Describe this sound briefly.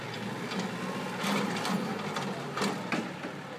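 Kubota compact tractor's diesel engine running as the tractor drives past on gravel.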